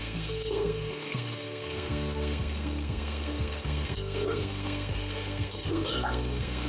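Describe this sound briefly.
Sliced onions frying in oil in a metal pot, sizzling steadily, while a metal spoon stirs them with clicks and scrapes against the pot.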